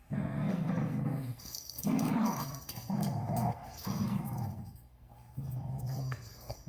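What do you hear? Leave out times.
Two Vizslas, an adult and a puppy, play-growling during a tug of war over a plush toy.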